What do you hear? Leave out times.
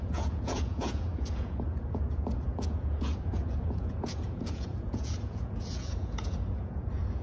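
Metal putty knife scraping and smearing two-part epoxy fairing compound across cardboard while mixing it: a quick, irregular run of short scrapes and taps, over a steady low hum.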